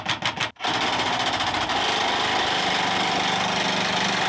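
20V cordless impact driver driving a long screw through a gutter hanger into the fascia. It gives a few short bursts in the first second, then hammers steadily for nearly four seconds and cuts off near the end as the screw seats.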